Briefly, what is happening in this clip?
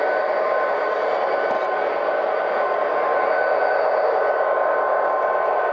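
Model diesel locomotives' SoundTraxx Tsunami sound decoders playing a steady diesel engine drone through small onboard speakers as the HO-scale train runs along the track.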